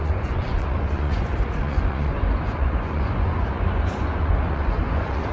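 Steady low outdoor rumble with faint scattered ticks.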